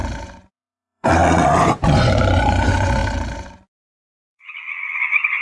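Tiger roaring: the tail of one roar fades away, then a second roar starts loud about a second in and dies away over about two and a half seconds. After a short silence, a steady frog croaking begins near the end.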